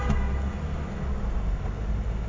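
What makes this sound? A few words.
car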